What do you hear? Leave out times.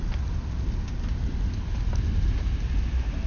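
Rain falling steadily, with scattered drips ticking and a low rumble throughout.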